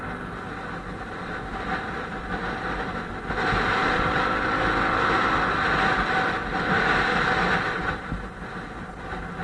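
Small motorbike engine running while riding along a road, mixed with wind and road noise. The sound gets louder about a third of the way in, holds for around four seconds, then eases off again.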